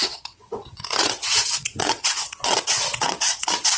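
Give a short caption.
Small scissors snipping through adhesive photo paper in a long run of quick, crisp cuts.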